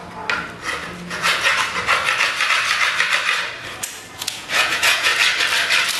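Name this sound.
hand tool work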